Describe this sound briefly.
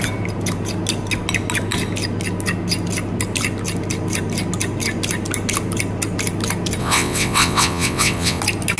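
Fork whisking eggs in a ceramic bowl.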